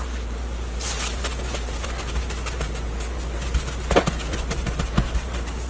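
Gloved hands patting raw fish fillets with a folded paper towel: faint paper rustles and soft dabs, the sharpest about three and a half seconds in, over a steady low hum.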